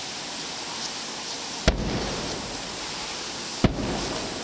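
Two aerial firework shells bursting about two seconds apart, each a sharp boom trailed by a low rumble, over steady background noise.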